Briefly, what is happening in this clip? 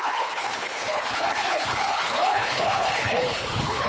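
Basketball game sounds in a gym: a basketball bouncing on the hardwood court amid steady crowd chatter from the bleachers, all echoing in the hall.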